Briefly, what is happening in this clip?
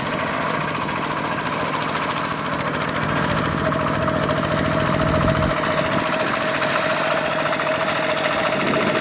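Two-wheel walking tractor's single-cylinder diesel engine running steadily under load while it churns through a flooded rice paddy.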